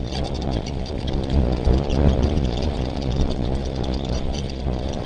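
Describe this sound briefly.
Mountain bike riding fast down a rocky singletrack: tyres crunching over loose stones and gravel, with the bike rattling over rocks in a steady stream of clicks and knocks, under a constant rumble of wind noise on the microphone.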